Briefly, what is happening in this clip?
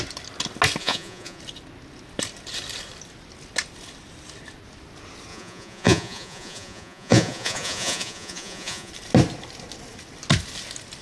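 Wood being chopped.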